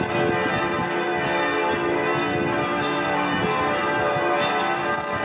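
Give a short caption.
Church bells of Paderborn Cathedral and the Marktkirche ringing together in a full peal, many bells of different pitches struck over and over and overlapping without a break.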